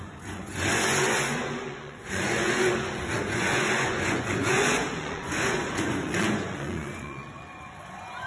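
Grave Digger monster truck's supercharged V8 revving in several hard bursts of throttle, easing off near the end.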